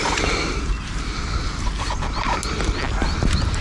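Scattered light knocks and clicks as a landing net and a trout are handled on the floor of an aluminium boat, over a steady low rumble.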